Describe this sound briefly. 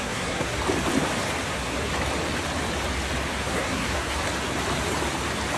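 Water rushing steadily over a low weir and churning in the shallow stream below, with a couple of brief louder splashes.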